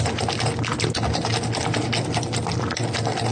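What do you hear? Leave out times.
Close-miked biting and chewing of crisp-edged luncheon meat slices dipped in thick cheese sauce.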